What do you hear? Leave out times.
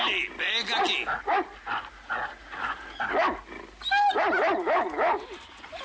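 A dog barking and making other vocal sounds, mixed with speech.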